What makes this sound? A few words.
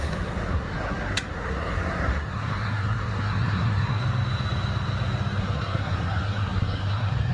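truck engine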